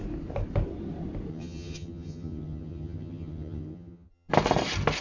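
Gloved hands mixing marinated lamb in a stainless steel pot, with soft squishing and a few light knocks. The sound cuts out briefly about four seconds in, then comes back louder.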